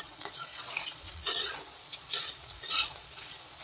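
Masala-coated cauliflower and capsicum sizzling in hot oil in a kadai, with a metal spatula scraping and knocking against the pan several times as it is stirred.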